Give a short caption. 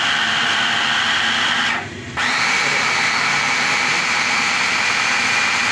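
Hand blender motor running on a chopper bowl, blending bananas into a paste.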